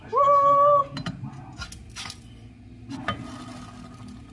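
A short, high-pitched vocal note held steady for well under a second, about half a second in. It is followed by scattered clicks and knocks of a utensil against a ceramic frying pan as a pancake is turned over.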